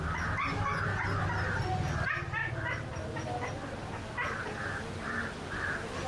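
A dog yipping and barking in short, sharp calls, several times over a few seconds. Under it runs a steady chirring that pulses about twice a second.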